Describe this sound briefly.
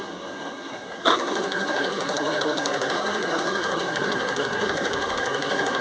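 Baby Lock Jubilant domestic sewing machine stitching a double-folded hem.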